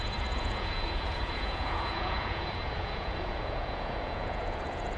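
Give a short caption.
Airbus A330-300's two Rolls-Royce Trent 700 turbofans at takeoff thrust as the jet begins its takeoff roll.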